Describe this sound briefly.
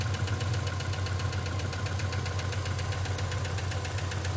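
Chevrolet Vectra four-cylinder engine idling steadily with a rapid ticking from the valvetrain: hydraulic lifters (tappets) whose oil drained down while the car stood parked for four days.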